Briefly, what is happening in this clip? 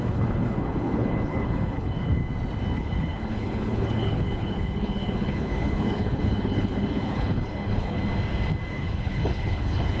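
London Overground Class 378 Electrostar electric multiple unit arriving, its wheels rumbling steadily on the rails.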